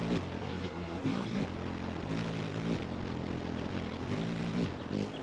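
A hummingbird's wings humming as it hovers. It comes in spells of about a second, and the pitch bends at the end of each spell as the bird shifts position.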